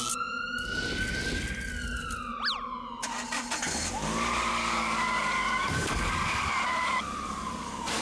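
Emergency vehicle siren wailing, rising and slowly falling twice, over a low vehicle engine rumble.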